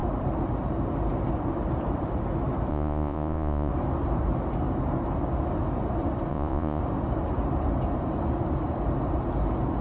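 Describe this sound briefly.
Steady cabin noise inside a Boeing 737-800 airliner in flight: a constant low rumble of airflow and its CFM56-7B jet engines.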